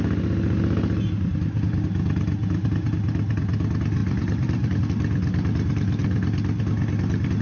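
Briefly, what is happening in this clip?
Motorcycle engine running steadily under way, a continuous low rumble.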